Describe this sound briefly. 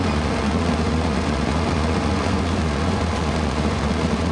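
Cummins ISC inline-six turbodiesel of a 2002 Blue Bird CS transit bus idling steadily with the bus standing still, heard from inside the passenger cabin as a constant low drone.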